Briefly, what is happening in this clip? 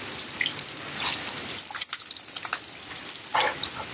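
Rainwater dripping and splattering on a wet concrete rooftop: many irregular drips and small splashes over a steady watery patter.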